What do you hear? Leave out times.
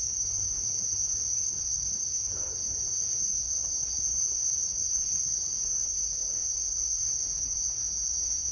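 Night insects, crickets, trilling in one steady, unbroken high-pitched chorus, with a low rumble underneath.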